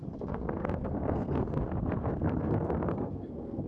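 Wind buffeting a phone's microphone in a steady, dense rumble that swells a little in the middle.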